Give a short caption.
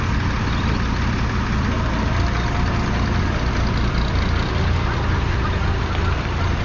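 1941 Ford Ferguson 9N tractor's 2.0-litre four-cylinder flathead petrol engine running at a steady speed.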